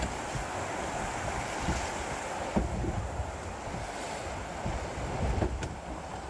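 Rushing water of a river rapid, with wind buffeting the microphone in an uneven low rumble.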